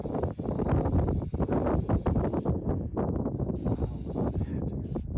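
Aerosol spray-paint can hissing as paint is sprayed onto a painted car body: one long spray of about three seconds, a brief break, a second shorter spray, then it stops. A loud, rough rumbling noise runs underneath throughout.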